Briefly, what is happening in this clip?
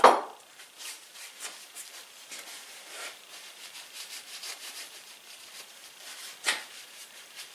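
Metal clinks and taps at the flywheel hub of a 1920 International Type M engine as a gib key is fitted and its gap set by hand.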